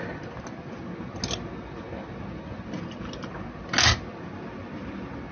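Small clicks and handling noise of wires and a cooler pump head being worked on at a bench, with a sharper click about a second in and one short, loud knock a little before four seconds in.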